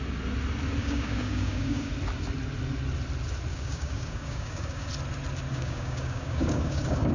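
Toyota Tacoma pickup's engine running at low revs: a steady low hum under a rushing noise. A brief louder sound comes near the end.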